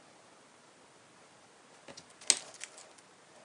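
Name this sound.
cake decorating tools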